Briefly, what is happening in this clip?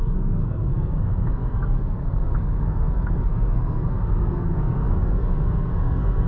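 Kia e-Soul's 204 hp electric drive accelerating hard, its motor whine rising steadily in pitch over heavy tyre and road noise.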